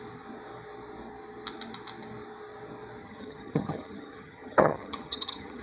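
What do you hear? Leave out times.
Light clicks and taps of a plastic measuring scoop and container as baking powder is measured into cake batter, in small clusters.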